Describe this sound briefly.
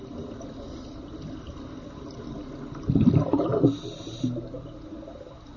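Scuba regulator exhaust bubbles heard underwater through the camera.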